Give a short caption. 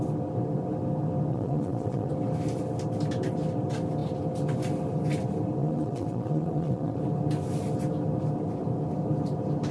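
A few knocks and clatters.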